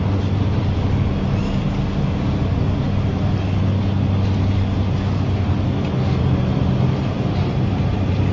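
Steady roar of a high-flame restaurant gas burner under a karahi, with a low hum throughout, while the curry sizzles and a steel spatula stirs and scrapes in the pan.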